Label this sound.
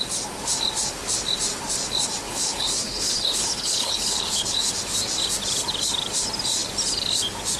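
insect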